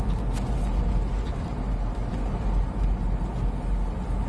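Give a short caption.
Steady engine and road noise heard from inside a moving car: an unbroken low rumble.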